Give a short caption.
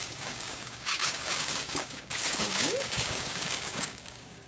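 Tissue paper rustling and crinkling in several irregular bursts as it is pulled open and unwrapped from a packed box.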